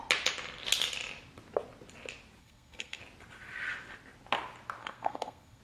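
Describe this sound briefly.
Labrador puppy playing with a chew bone on a hard tile floor: irregular knocks and clatters of the bone against the floor, with scrapes and gnawing.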